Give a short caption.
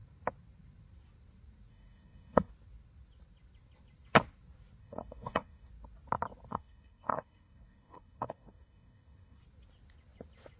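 Irregular sharp knocks or chops, like a hand tool striking.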